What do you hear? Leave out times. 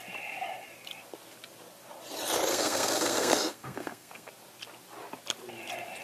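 A person eating ramyeon noodles.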